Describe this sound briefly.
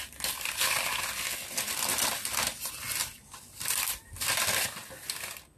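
Brown paper packaging being unwrapped and opened by hand, crinkling and rustling.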